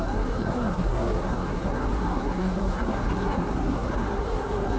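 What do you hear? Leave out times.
Steady road and engine noise heard from inside a taxi's cabin while it drives along an expressway, an even rumble without sudden events.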